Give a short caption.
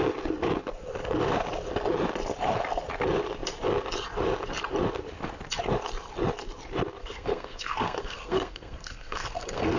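Biting and crunching through frozen pieces of coloured ice, close to the microphone: a dense, continuous run of crisp cracks mixed with chewing.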